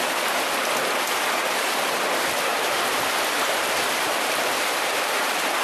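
Heavy rain falling steadily, with water dripping off the edge of a corrugated roof. A few sharp drop ticks stand out from the even hiss.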